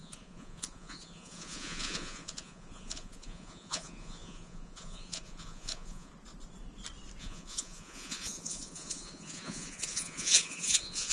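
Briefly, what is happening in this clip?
Small clicks and rattles of hands handling parts in the intake area of a KTM 690 SMC.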